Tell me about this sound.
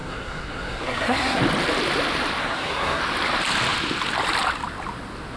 Soundscapes > Nature
Calm Sea Waves1 - Close - Japan - Binaural
Recorded waves on a beach in a small quiet town in Japan. Recorded with: Zoom H5 Soundman OKM2 Classic